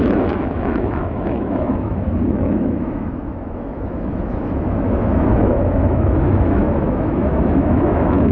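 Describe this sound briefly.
Jet noise from a USAF F-35A Lightning II's single Pratt & Whitney F135 turbofan during a demonstration flight.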